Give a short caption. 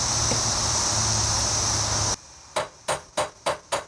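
Corded electric impact wrench running on the lower shock-fork bolt of a coilover, breaking it loose.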